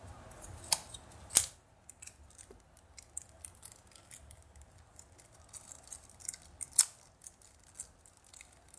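Clear plastic packaging crinkling and clicking as a small gashapon prize is handled and unwrapped from its bag. Two sharp snaps come about a second in, then a run of small crisp crackles with another loud click midway.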